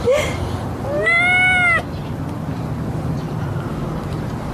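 Kitten meowing: one high, drawn-out call that rises then falls about a second in, and a second call starting right at the end.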